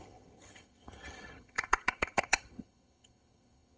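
Hands picking up and handling a metal tobacco tin: a quick run of light clicks and taps about two seconds in, otherwise quiet.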